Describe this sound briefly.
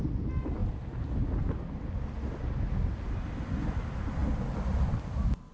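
Wind buffeting the microphone of a moving handheld camera.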